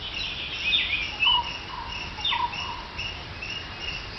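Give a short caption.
Wild birds calling.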